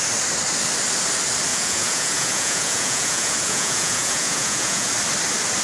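Mountain stream rushing down a rocky cascade: a steady, unbroken rush of white water over boulders.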